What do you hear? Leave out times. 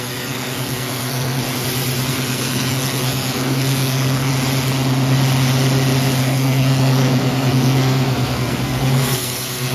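Pressure washer running steadily, its pump humming under the hiss of the water jet blasting wet muck off a shed floor.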